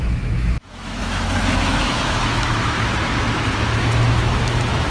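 Steady rain falling on a wet street and pavement, heard as an even hiss. It cuts out abruptly just under a second in, then comes back louder and brighter.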